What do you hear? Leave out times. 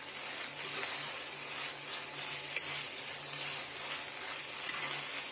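Greens and chopped vegetables sizzling in a non-stick kadai while being stirred, with a steel spatula clicking and scraping against the pan.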